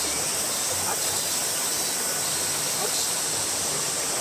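Clear, shallow mountain stream flowing over rocks: a steady, loud rush of water.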